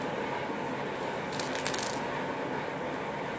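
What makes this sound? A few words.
seed beads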